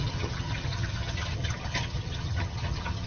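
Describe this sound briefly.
Fish frying in hot oil in a pot: a steady sizzle with scattered sharp pops of spattering oil.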